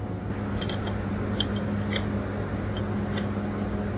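Socket wrench clicking on engine bolts in a few short, irregular strokes, over a steady low hum.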